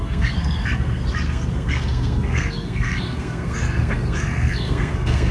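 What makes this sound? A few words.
duck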